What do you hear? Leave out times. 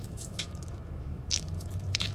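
Crackling, crunchy handling noise with a few sharper clicks over a low hum, as a hand grips and squeezes a mesh squishy stress ball.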